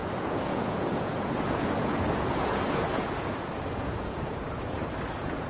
Soundscapes > Nature
Ocean waves on the beach. Recorded on the Isle of Man, Glen Maye Beach. Recorded with Rode NTG5, Tascam DR40.